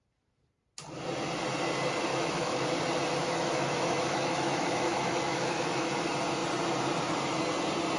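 Handheld hair dryer switched on about half a second in, blowing steadily with a motor whine into a PVC pipe shoe-dryer frame. It is switched off near the end and winds down over about a second.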